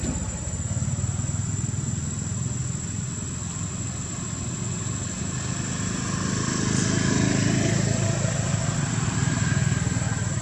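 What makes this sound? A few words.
vehicle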